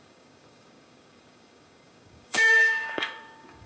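A .357 American Air Arms Slayer PCP air rifle fires once about two and a half seconds in: a sharp report with a metallic ring that fades over about a second. About two-thirds of a second later comes a short, sharp knock, the slug striking the squirrel at about 100 yards.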